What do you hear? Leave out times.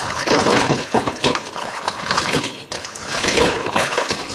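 Crabs tipped out of a stainless steel bowl into a plastic tub.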